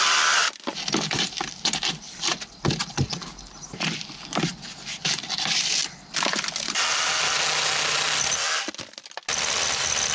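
A cordless drill boring into a granite stone wall stops. Then a steel bar scrapes and knocks against the stone in a run of irregular sharp cracks as loose rock is pried out of the hole. From about six and a half seconds in, the drill runs steadily again.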